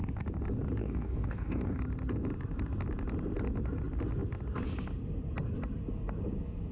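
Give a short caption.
Zierer Force Two family roller coaster train rolling along its steel track, a steady low rumble full of quick clicks and clatter from the wheels, with wind on the microphone.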